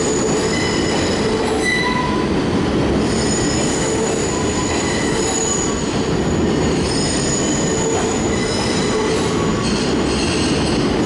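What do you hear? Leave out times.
R188 subway cars passing a station platform.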